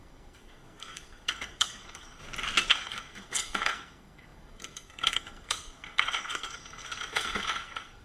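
Irregular metallic clicks and clinking of small parts at a Dillon SL900 shotshell reloading press, in several short clusters with pauses between.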